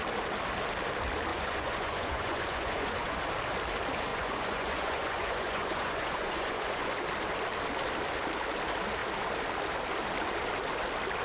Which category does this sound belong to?
Soundscapes > Nature